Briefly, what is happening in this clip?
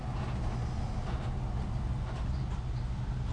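Fuel-injected LT1 V8 engine of a restomodded panel truck running as the truck drives slowly, heard from inside the cab.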